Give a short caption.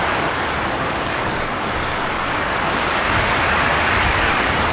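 Steady rushing noise with no distinct events, like rain or a fan.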